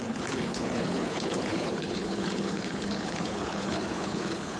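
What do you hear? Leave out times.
OO gauge model goods train running past: a steady hum from the small electric locomotive.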